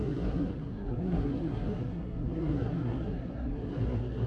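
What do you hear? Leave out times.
Train running over the steel railway bridge overhead, heard from underneath.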